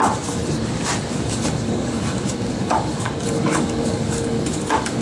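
Three sharp clicks of a hand tool and parts being handled at a car engine's intake, the first and loudest a moment in, the others about two and a half and four and a half seconds in, over a faint steady hum.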